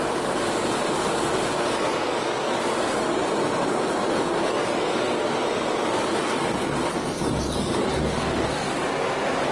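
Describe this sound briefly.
Handheld gas blowtorch hissing steadily as its flame is held on a perforated metal pellet tube to light the wood pellets inside.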